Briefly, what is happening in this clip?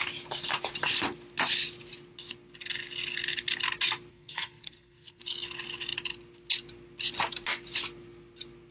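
Scissors snipping through construction paper in short, irregular cuts, with the rustle of the paper being turned and handled between snips.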